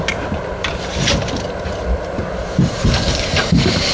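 Knocks and clicks of a wooden board being handled on a miter saw stand. Near the end, a steel tape measure's blade is pulled out along the board with a rattling whir and a sharp click.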